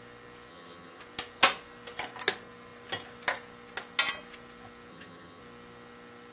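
A quick run of about nine sharp plastic clicks and knocks over some three seconds as a homemade blimp windscreen on its pistol grip is handled and moved, then only a faint steady hum.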